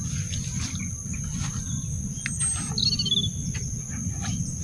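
Outdoor ambience: a steady high-pitched insect drone, like crickets, over a low background rumble, with a short bird chirp about three seconds in and a few faint clicks.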